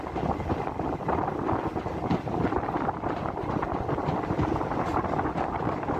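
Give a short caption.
DEMU passenger train running along a station platform as it pulls in, heard at the open side of the coach: a steady run of wheel-and-rail and underfloor diesel noise with many small clicks.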